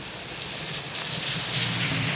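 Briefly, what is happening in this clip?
Heavy rain.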